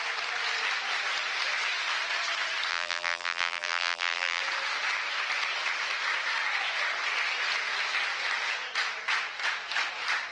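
Audience applauding, dense at first, then thinning out to separate claps near the end.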